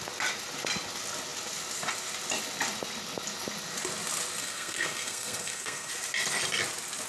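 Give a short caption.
Stirring a simmering bottle gourd and dried shrimp curry in a clay pot: irregular scrapes and knocks of the spoon against the pot over a steady sizzle.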